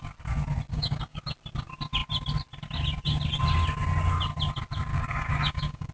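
Baby chick peeping: many short, high chirps, some in quick runs, over a low steady rumble.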